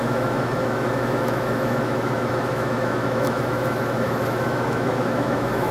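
Steady background hum and hiss with a constant low drone and a few faint steady tones, no distinct event.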